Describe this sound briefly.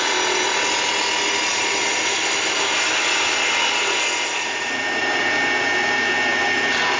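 Electric jointer (surface planer) running loud and steady as a wooden drum stave is pushed across its cutterhead, planing the stave's edge.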